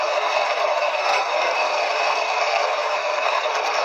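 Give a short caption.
Quad bike (ATV) riding along with its engine running steadily and the machine rattling over the ground.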